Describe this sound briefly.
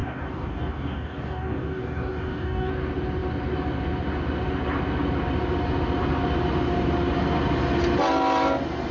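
Union Pacific intermodal freight train's lead diesel-electric locomotives approaching under power: the engine drone fades in and grows steadily louder.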